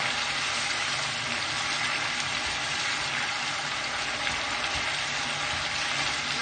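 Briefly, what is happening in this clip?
Shrimp in a thin yellow spice sauce simmering in a frying pan, a steady bubbling and sizzling that keeps an even level throughout.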